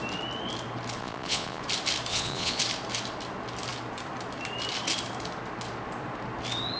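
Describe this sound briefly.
Rapid, irregular plastic clicking of a 4x4 puzzle cube being turned fast during a speed-solve.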